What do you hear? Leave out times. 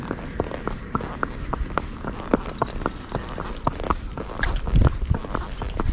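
A Missouri Fox Trotter's hooves beating on a paved road in a quick, steady run of clip-clops as the horse moves out.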